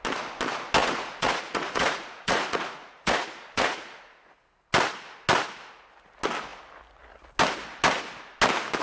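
Smith & Wesson M&P9 Pro 9mm pistol firing about twenty rapid shots in quick strings. Each shot is a sharp crack with a short echo, and there is a brief break about halfway.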